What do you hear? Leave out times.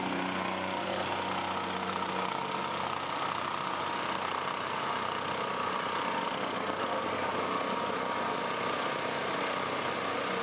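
Steady engine noise from asphalt-paving machinery: a small petrol vibratory plate compactor running continuously as it packs fresh asphalt, together with the engine of an asphalt paver.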